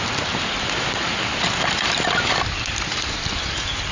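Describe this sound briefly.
Birds singing over outdoor ambience.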